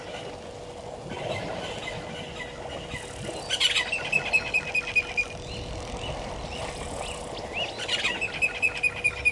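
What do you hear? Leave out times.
Wild birds calling in several bursts of rapid chattering notes, over a steady faint hum.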